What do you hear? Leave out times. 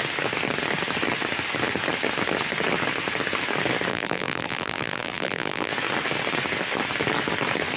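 Heavy rain falling steadily on flooded ground, a dense patter of countless drops.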